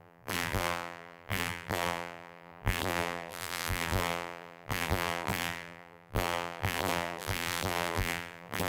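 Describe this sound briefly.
A Legend "Time Bomb" 16-shot consumer firework cake firing its shots one after another.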